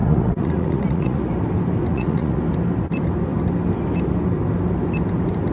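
Steady airliner cabin drone at cruising altitude. Over it, a GQ GMC-300E Plus Geiger counter gives short, irregular clicks, a few a second, counting cosmic radiation at about 236 counts per minute.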